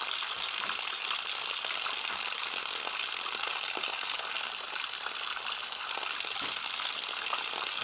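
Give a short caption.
A steady, continuous hiss of outdoor ambience, with a few light clicks and knocks scattered through it.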